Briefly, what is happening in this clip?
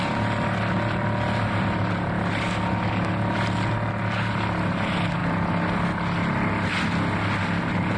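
New Suzuki 2.5 hp single-cylinder four-stroke outboard running steadily under way while being broken in, with choppy water slapping and splashing against the hull now and then.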